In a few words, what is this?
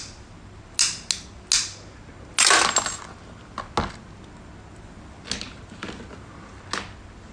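tapping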